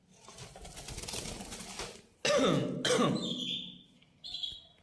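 A person coughs twice in quick succession, then a canary gives two short, high chirps.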